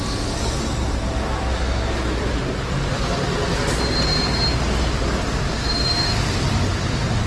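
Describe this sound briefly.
Urban road traffic heard from a bicycle riding alongside a queue of vehicles: a steady rumble of car, van and bus engines.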